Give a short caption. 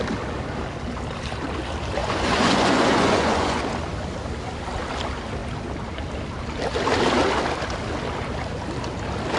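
Small sea waves breaking and washing up a sandy beach.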